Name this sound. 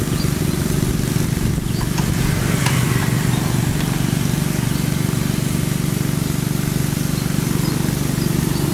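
tractor engine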